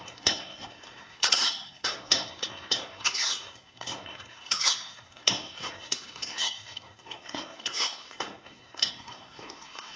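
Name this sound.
spatula stirring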